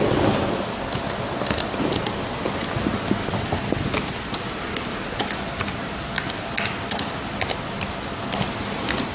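Computer keyboard being typed on: single keystrokes at an irregular, unhurried pace, sometimes two or three in quick succession with pauses between.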